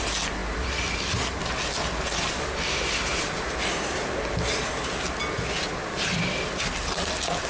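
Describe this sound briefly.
Spatula stirring flour into an egg and sugar batter in a glass bowl: soft scraping.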